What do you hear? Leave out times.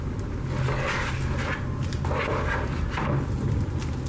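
A spoon scooping mashed potatoes out of a plastic bowl and onto a casserole dish: short scrapes and soft wet plops with a few sharp clicks of the spoon, and metal bangles jingling on the wrist.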